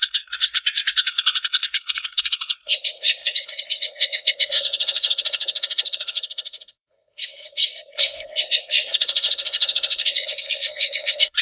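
Sparrow chirping in fast, even runs of calls, about six a second, with a short break about six and a half seconds in.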